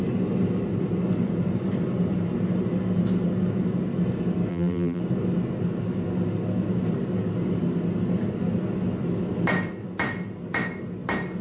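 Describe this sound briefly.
Hand hammer striking hot Damascus steel on an anvil to straighten a knife tang.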